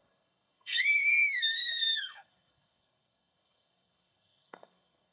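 A young child's high-pitched squeal, about a second and a half long, falling in pitch as it ends. A couple of faint taps follow near the end.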